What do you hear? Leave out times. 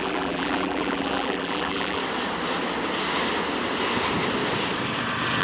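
CSX double-stack intermodal freight train passing close by: a steady rumble of its wheels on the rails.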